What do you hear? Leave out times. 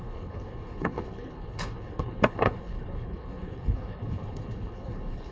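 Scattered sharp metallic clicks and clinks of small repair tools at a soldering bench, over a low steady hum that steps in pitch a few times. The clicks come singly and in quick pairs.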